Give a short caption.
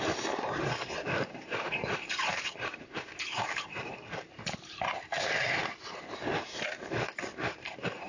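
Crunching and chewing of frozen blue ice: a dense, irregular run of sharp cracks and crackles as pieces are bitten and broken.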